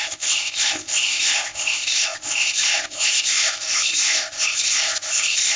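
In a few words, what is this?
whetstone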